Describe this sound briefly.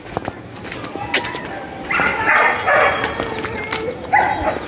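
Dogs barking a short way off.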